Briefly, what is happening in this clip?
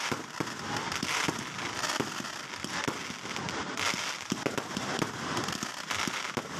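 Fireworks going off in an unbroken barrage: many bangs in quick succession over a steady crackle and hiss from fountains and bursting shells.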